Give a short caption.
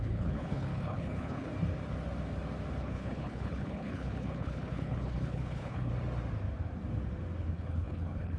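Amphibious rescue boat's engine running steadily as a low drone while its wheel legs move and lift the hull.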